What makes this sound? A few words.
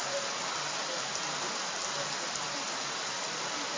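rain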